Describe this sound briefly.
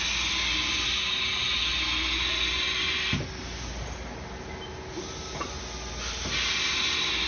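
2004 Haas TM-1 CNC vertical mill at work cutting metal.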